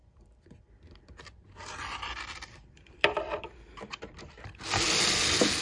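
Rotary cutter blade slicing through quilting fabric along an acrylic ruler on a cutting mat, trimming the dog ears off a pieced block: three scraping cuts, the last one, about a second long near the end, the loudest.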